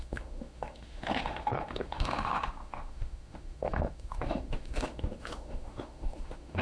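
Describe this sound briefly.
Biting into and chewing flaky Portuguese egg tarts (natas): a steady run of crisp pastry crunches and crackles, with a few louder clusters of bites.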